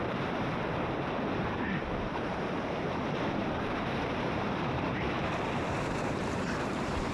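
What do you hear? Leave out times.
Whitewater of a high-flow river rapid rushing close around a packraft: a steady, dense, unbroken noise.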